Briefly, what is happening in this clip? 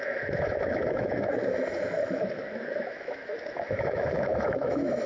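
Scuba regulator breathing heard underwater.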